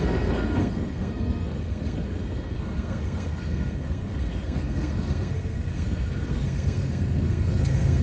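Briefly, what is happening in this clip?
Freight cars of a manifest train rolling past: a steady heavy rumble with wheels clattering over rail joints.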